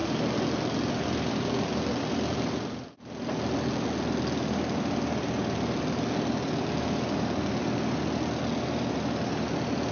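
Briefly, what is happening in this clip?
Small 3D-printed flapping-wing ornithopter in flight.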